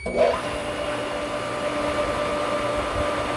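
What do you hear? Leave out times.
Sand filter pool pump's control panel beeps as its button is pressed.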